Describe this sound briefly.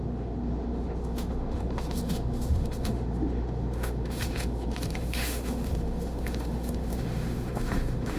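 Thin plastic crinkling and rustling as food is handled, with scattered light clicks and taps on a wooden cutting board. A faint steady hum runs underneath.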